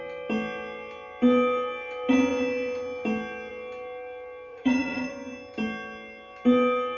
Sound effects > Other mechanisms, engines, machines
CLOCKChim-Samsung Galaxy Smartphone, CU Grandfather Clock Chimes, Strikes 12 O' Clock Nicholas Judy TDC
A grandfather clock chiming and striking 12 o' clock.
12, chime, clock, grandfather, grandfather-clock, Phone-recording, strike, westminster